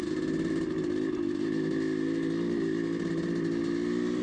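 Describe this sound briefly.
Dirt bike engine running as the bike is ridden, its note shifting up and down with the throttle.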